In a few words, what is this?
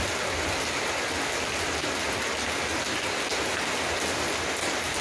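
rain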